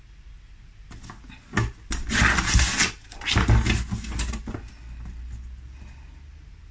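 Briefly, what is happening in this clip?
Tonic paper trimmer's blade carriage sliding along its rail, cutting cardstock, in four short scraping bursts.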